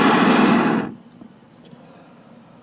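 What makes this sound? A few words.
blowing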